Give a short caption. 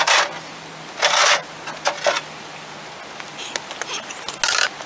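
Metal clinks, scrapes and knocks as a length of steel rebar is handled and set against concrete bags and rock.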